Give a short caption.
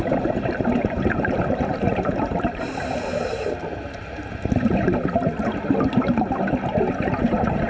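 Scuba diver breathing through an open-circuit regulator underwater.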